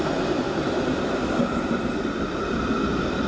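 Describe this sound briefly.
Historic Bern standard tram, motor car 107 with trailer 337, running on street rails as it approaches, passes close and draws away.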